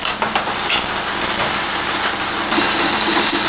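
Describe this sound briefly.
Switches on Robby the Robot's wooden control box clicking several times.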